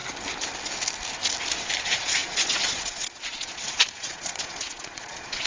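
Footsteps crunching and scuffing on a gravel and dirt track, an irregular run of short crunches with a sharper one about three and a half seconds in.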